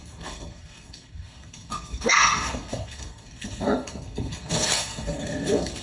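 Mini goldendoodle puppies barking as they play: one sharp, loud yap a little over two seconds in, then a few softer yips.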